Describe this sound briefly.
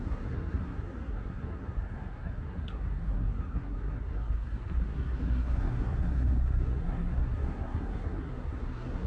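Road traffic: cars driving past close by, each pass swelling and fading over a steady low rumble of traffic.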